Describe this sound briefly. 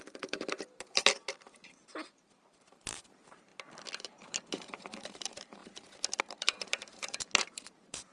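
A screwdriver working screws out of a Weller soldering station's sheet-metal case, with scattered small metallic clicks, scrapes and clinks as the case is handled and opened.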